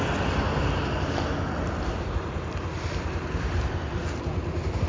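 Motorcycle engine idling at the roadside, a steady low rumble, with wind on the helmet-mounted microphone.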